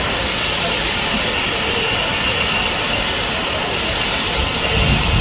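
GWR 5101-class Large Prairie 2-6-2T steam locomotive 5199 moving slowly along the platform, a steady low running sound with a faint high hiss. Its low rumble grows louder about four and a half seconds in as it draws nearer.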